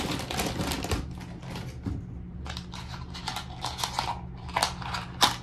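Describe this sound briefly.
Hands unboxing miniature toy kitchen pieces.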